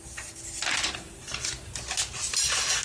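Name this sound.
guitar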